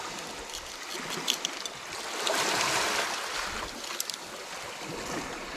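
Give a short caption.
Sea waves washing against rocks.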